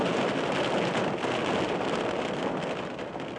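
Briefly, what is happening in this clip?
Downpour pelting a car in a downburst storm.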